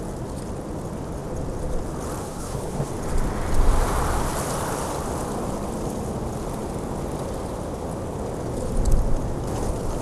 Black Canyon City, Arizona - wind in the thistles
Black Canyon City, Maggie Mine Rd.
"Thistles" were actually dead flowers, dry and rustling in the wind nicely. Distant traffic from I-17 can also be heard about a half a mile away.
AZ, USA, May 2017